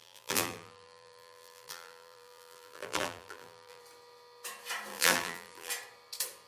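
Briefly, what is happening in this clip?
Sharp knocks and clatters from a combustion analyser and its probe hose being handled and hung on a gas boiler, about eight in all.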